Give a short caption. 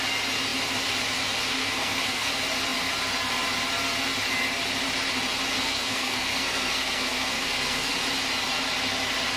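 Large log band sawmill running steadily, its motor and blade giving a continuous hum and whine over a hiss.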